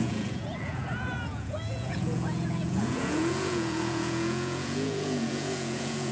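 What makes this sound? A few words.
truck engine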